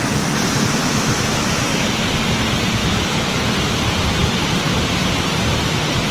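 Steady rush of water spilling through a dam's gates into the river, growing brighter and fuller about one and a half seconds in.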